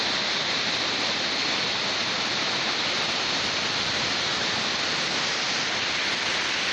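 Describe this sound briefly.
Rocky stream rushing over boulders and small cascades: a steady, even rush of water.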